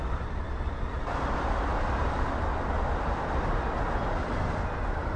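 A motorcycle ride heard from the rider's helmet: steady wind rumble and road noise over the running bike, thickening a little about a second in.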